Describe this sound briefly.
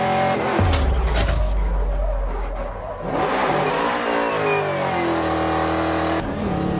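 2024 Ford Mustang drifting: the engine revs hard, its pitch rising and falling again and again with the throttle, while the tyres squeal and slide.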